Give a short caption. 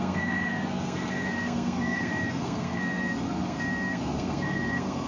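Heavy diesel machinery running: a Komatsu crawler excavator and bulldozer, with a backup alarm beeping at an even, steady pace over the engine drone.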